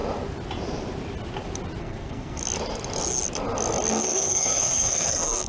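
Spinning reel's drag buzzing as a hooked kingfish strips line: a steady, high-pitched ratchet whirr that starts about two and a half seconds in and cuts out briefly near the end.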